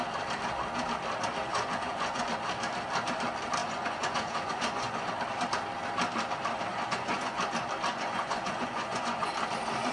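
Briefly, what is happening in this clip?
A 2-inch annular cutter in a vertical milling machine at about 150 rpm, hand-fed hard, plunging through quarter-inch steel plate: a steady cutting noise over the running spindle.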